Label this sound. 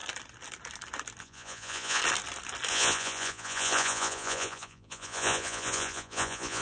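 cellophane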